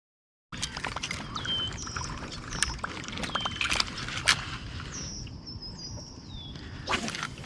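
After about a second of silence, a bird repeats a short high whistle that slides down in pitch, roughly every two seconds. Scattered clicks and light knocks come from handling the fish on a metal lip-grip scale, over low outdoor noise, with a short louder rush of noise a little after seven seconds.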